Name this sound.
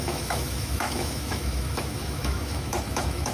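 stirring pan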